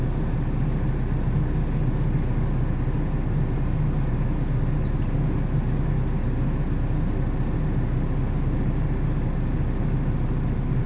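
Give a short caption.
Vehicle engine idling steadily, heard from inside the cab.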